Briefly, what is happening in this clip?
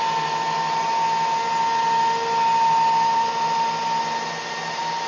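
Electric chainsaw on a Logosol chainsaw-mill carriage ripping lengthwise through a log. The motor gives a steady high whine under load, dipping slightly in pitch now and then.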